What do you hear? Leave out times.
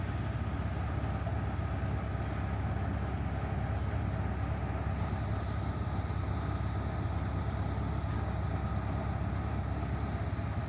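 Motorized drum thresher running steadily at a constant pitch while sheaves of crop are fed into it.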